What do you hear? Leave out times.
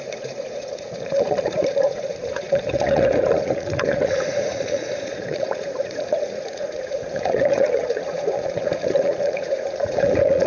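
Scuba diver breathing through a regulator, heard underwater.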